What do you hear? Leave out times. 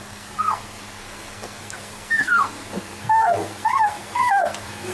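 Young puppy whimpering.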